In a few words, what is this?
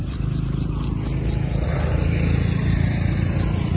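wind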